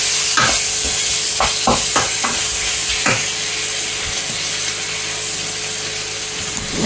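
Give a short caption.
Chicken breast pieces sizzling in a frying pan, a steady high hiss, with a series of sharp clacks and knocks from a utensil and things being handled on the worktop.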